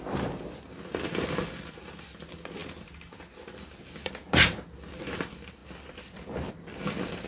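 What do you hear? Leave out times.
Dry Easy Grip gym chalk being crushed and squeezed by hand in a heap of powder: irregular soft crunches and crumbling.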